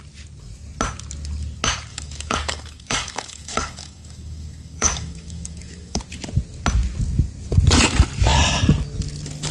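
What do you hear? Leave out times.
Hammer striking a stone boulder.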